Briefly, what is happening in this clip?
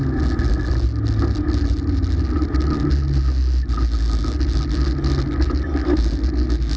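Race car engine heard from inside the cockpit, running hard with its pitch rising and falling lap after lap.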